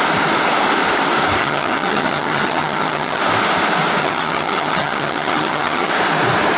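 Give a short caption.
Creek water running steadily.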